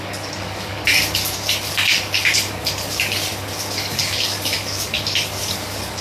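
Water splashing and dripping in a small tiled room: a run of irregular wet spatters begins about a second in and thins out near the end, over a steady low hum.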